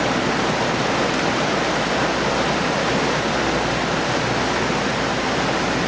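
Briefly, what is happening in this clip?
Steady rushing noise of a shipboard fish-processing line: running water and machinery, with a faint high steady tone.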